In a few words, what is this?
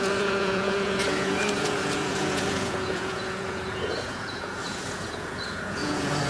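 bee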